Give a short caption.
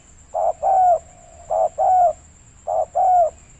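Spotted doves cooing: repeated short phrases of two to four pitched coo notes.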